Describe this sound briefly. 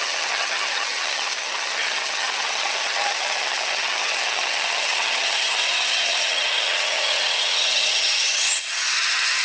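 A light super class pulling tractor's engine running flat out under load as it drags the weight sled down the track.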